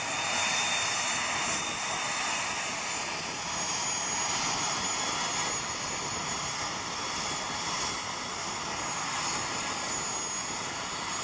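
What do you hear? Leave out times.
ATR 72-600 turboprop airliner's engines running on the ground, a steady whine over engine noise.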